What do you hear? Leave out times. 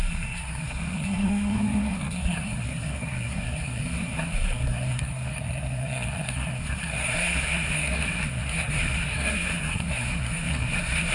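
Touring motorcycle's engine running at town speed.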